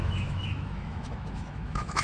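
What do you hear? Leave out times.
Hands working at a car's fuel pump access hole, reconnecting hoses and wiring to the pump plate.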